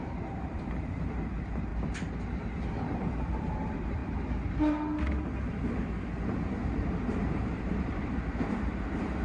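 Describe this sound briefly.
Keikyu 1000 series electric train running at speed, heard from the driver's cab: a steady rumble of wheels on rail with scattered rail-joint clicks.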